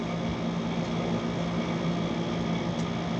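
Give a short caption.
Steady hum of a window air conditioner running.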